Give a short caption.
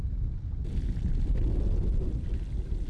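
Wind rumbling heavily on the microphone over the sizzle of oil deep-frying breaded pike fillets in a pan over a campfire.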